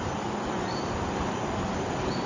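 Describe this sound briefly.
Steady rainforest ambience.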